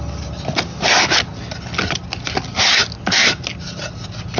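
A few separate short scraping rubs of sandpaper on plywood, irregularly spaced, with a few small clicks from handling the wood.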